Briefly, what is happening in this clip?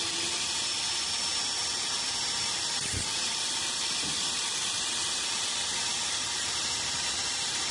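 Handheld electric angle grinder running continuously with its disc against a plastic part, grinding it down. The motor's pitch sags and recovers several times as the disc is pressed into the work and eased off.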